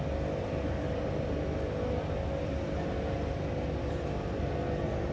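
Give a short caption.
Steady low rumble with a faint constant hum: the background room noise of a museum gallery.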